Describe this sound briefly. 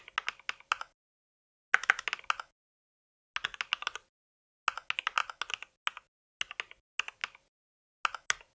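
Mechanical keyboard being typed on: quick runs of keystrokes with pauses between them.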